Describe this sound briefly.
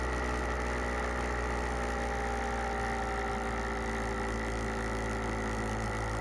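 Engine of the camera-carrying motorcycle running steadily at highway cruising speed, its pitch drifting slightly up and down, under a constant rush of wind and road noise.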